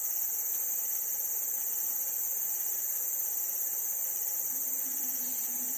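Steady high-pitched hiss from a VHS tape playing through a TV's speakers over silent screens. A faint low steady tone comes in about four and a half seconds in.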